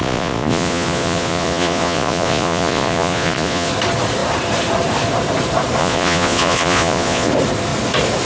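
Blackboard being wiped with an eraser, with scattered soft knocks and taps against the board, more of them in the second half. A steady room hum and hiss lie under it.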